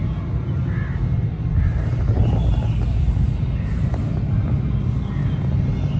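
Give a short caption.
Outdoor ambience: a steady low rumble with scattered short bird calls over it.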